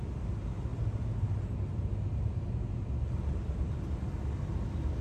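Steady low rumble of a truck driving at freeway speed: engine drone and road noise heard inside the cab.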